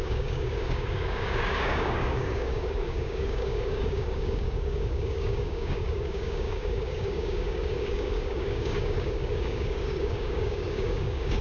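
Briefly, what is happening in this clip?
Wind buffeting the microphone of a camera on a moving bicycle, over the rumble of tyres rolling on tarmac, with a steady drone throughout.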